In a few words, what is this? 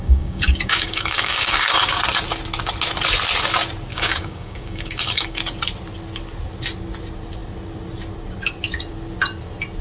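plastic packet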